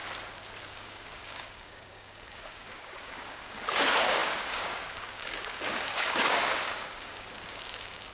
Sea Water on pebbles
Close-up recording of the peculiar sound made by water washing the pebbles on the beach of Etrétat (Northern France).
sea, beach, pebbles, water, seashore, field-recording